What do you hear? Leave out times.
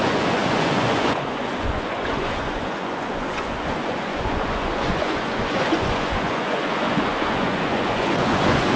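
Whitewater rapids rushing and splashing around a kayak, heard close up from the boat.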